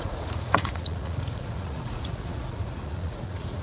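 A few light clicks and drips of water as wet vegetables are lifted out of a basin of water, the sharpest about half a second in, then near silence.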